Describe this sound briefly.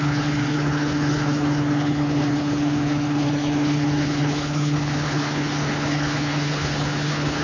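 Motorboat engine running steadily under way, a constant hum over a steady rushing noise, picked up by a camera microphone covered with a fur windscreen.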